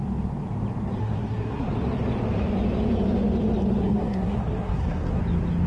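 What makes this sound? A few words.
engine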